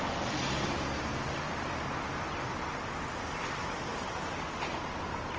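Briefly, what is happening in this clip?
1955 Jaguar XK140's straight-six idling steadily against street traffic noise.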